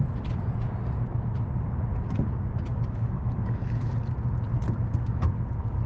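Boat's outboard motor idling steadily with a low hum, with scattered small clicks and knocks from gear being handled on board.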